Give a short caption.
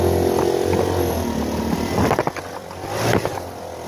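GY6 50cc four-stroke scooter engine of a Wolf W1 being ridden, its note rising and falling in about five throttle surges.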